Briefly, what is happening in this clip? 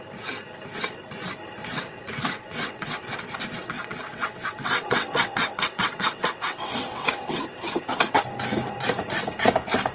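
Wire brush scrubbing loosened, bubbled paint off a metal model car body: quick back-and-forth scraping strokes that grow louder.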